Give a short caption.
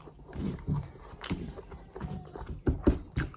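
Close-miked chewing of a person eating rice and chicken liver and gizzard curry by hand: wet mouth clicks and smacks, irregular and almost unbroken.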